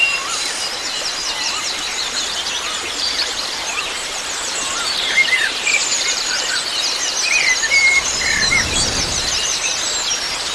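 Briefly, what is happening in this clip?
Birds chirping and calling in short, scattered calls over a steady high hiss of outdoor ambience.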